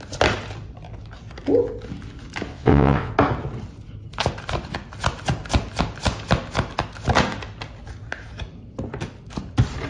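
A deck of tarot cards being shuffled by hand: a run of quick card clicks and slaps, several a second, with a couple of louder knocks as the deck is handled.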